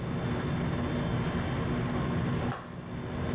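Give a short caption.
Steady machine hum of room ventilation.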